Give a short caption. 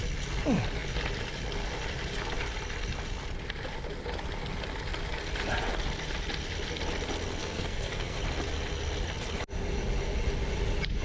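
Giant XTC mountain bike riding over a rough road: tyres crackling over loose stones and the bike rattling, with a heavy low rumble throughout.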